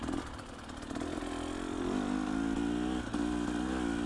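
Dirt bike engine revving hard under load, its pitch rising and falling as the throttle is worked, getting louder about two seconds in.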